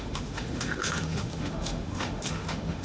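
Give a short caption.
Close-up chewing of crispy fried chicken: irregular sharp crunches and crackles of the breaded coating, with a few louder bites.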